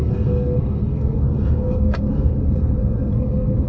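Airbus A350-900's Rolls-Royce Trent XWB engines heard from inside the cabin as the airliner taxis, a steady low rumble with a constant engine hum. A single sharp click comes a little past the middle.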